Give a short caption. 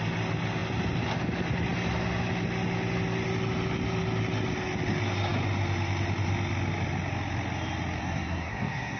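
Diesel engine of a CASE 770EX backhoe loader running as it digs earth and loads a trolley. The engine note rises and falls with the work.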